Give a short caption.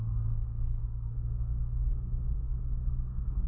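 Inside the cabin of a 2008 Volkswagen Polo 1.6 sedan on the move: a steady engine hum with road rumble while it cruises at an even pace, the engine note holding level without revving.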